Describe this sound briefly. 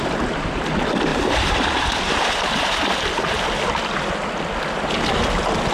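Surf washing at the shoreline with a hooked bluefish thrashing and splashing at the surface.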